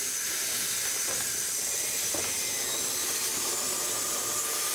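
Two-foot gauge steam locomotive hissing steam steadily, with two short knocks about one and two and a half seconds in.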